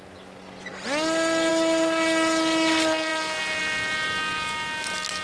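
Electric motor and propeller of a senseFly swinglet flying-wing drone spinning up about half a second in with a quickly rising whine, then holding a steady high buzz as the drone is launched and climbs away, fading slowly. A brief click near the end.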